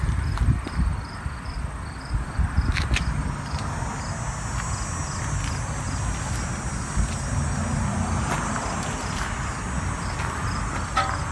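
Insects chirping in a rapid, regular pulse, about three chirps a second, over a low rumble.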